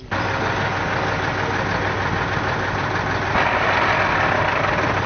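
Heavy truck engine running steadily with a constant low hum. It cuts in abruptly about a third of a second in and grows louder a little past halfway.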